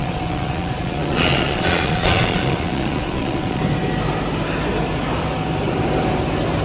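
Hydraulic cylinder test bench's power unit running steadily, a hum with a faint held whine, while a telescopic hydraulic cylinder is held under about 176 bar of test pressure. A few sharp clinks come about one and a half to two and a half seconds in, and a dull knock near the end.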